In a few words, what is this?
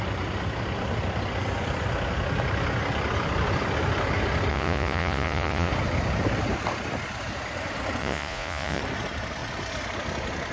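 truck engine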